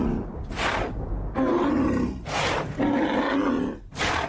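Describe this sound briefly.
Deep animal roars and bellows layered with sharp impact hits, a sound-designed intro.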